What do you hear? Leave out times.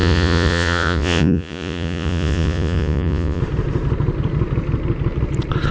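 Suzuki Intruder VL 125's small V-twin engine as the motorcycle slows.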